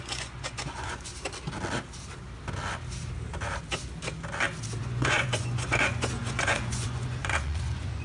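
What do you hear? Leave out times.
Oil filter housing cap being screwed back onto its housing by hand: faint, irregular clicks and scraping of the cap's threads as it turns.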